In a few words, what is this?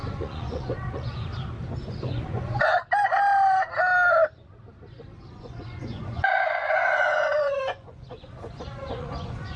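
rooster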